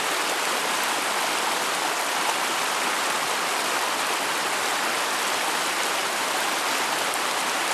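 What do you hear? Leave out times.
Small creek rushing over rocks in a white-water riffle: a steady wash of running water.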